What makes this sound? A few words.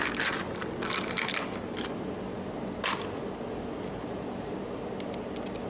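screws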